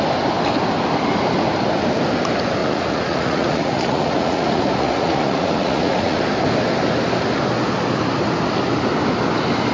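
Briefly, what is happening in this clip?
Tallulah River rapids rushing steadily over rocks.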